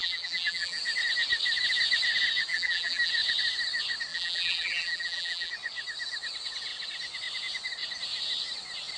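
Outdoor nature ambience: a fast, even trill of chirps, about ten a second, over a higher steady insect buzz, the trill fading slightly as it goes. The sound cuts off abruptly near the end.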